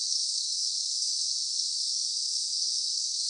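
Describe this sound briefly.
Daytime insect chorus: a dense, steady, high-pitched drone of many insects that never breaks or changes.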